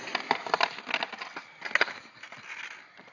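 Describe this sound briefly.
Skateboard wheels rolling on concrete.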